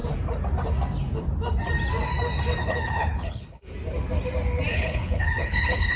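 A rooster crowing twice, each crow a long held call that falls slightly at the end, with chickens clucking throughout.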